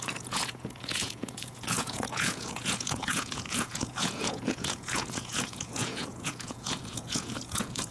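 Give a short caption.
Crunching and chewing of freshly deep-fried tangsuyuk pork in a crisp starch batter.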